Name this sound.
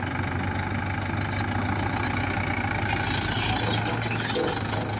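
tractor engine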